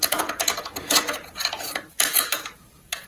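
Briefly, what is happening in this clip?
Screwdriver scraping and picking old oil sludge out from around the rocker arms and valve springs of a Volkswagen Beetle's air-cooled flat-four cylinder head.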